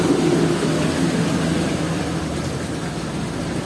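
Steady hum of a running motor, with an even rushing noise behind it.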